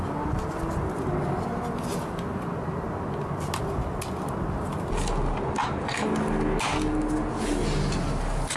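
Clicks and knocks of a white plastic seat insert being pressed into the painted pressed-steel body of a Tonka Jeepster toy. A few sharp clicks come in the first half and louder ones in the second half.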